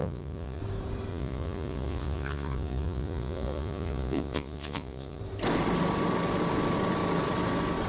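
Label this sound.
food processor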